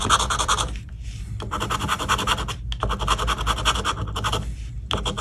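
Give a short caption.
A coin scratching the latex coating off a scratch-off lottery ticket.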